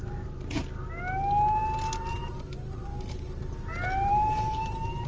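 Level-crossing warning siren sounding, faint through the car: a rising whooping tone that repeats about every two and a half seconds.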